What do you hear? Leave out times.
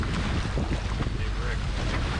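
Wind buffeting the microphone over the steady drone of a running boat engine and water rushing past the hull.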